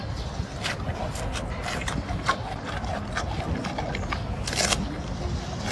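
Giant panda biting and chewing a bamboo shoot: irregular crunches and snaps, the sharpest at the start and about four and a half seconds in.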